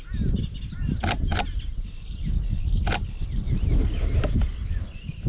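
Sony A7 III camera shutter firing three sharp clicks, two in quick succession about a second in and a single one near the middle. Underneath, small birds chirp and a low rumble runs throughout.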